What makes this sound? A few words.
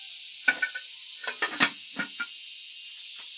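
hiss and knocks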